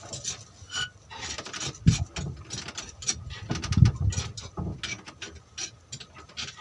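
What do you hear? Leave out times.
Fishing reel clicking as it is worked, a run of short uneven clicks.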